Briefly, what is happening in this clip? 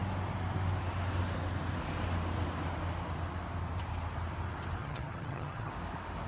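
2016 Ford Mustang GT's 5.0 V8 running at low idle as the car backs slowly down a tilted trailer deck onto gravel.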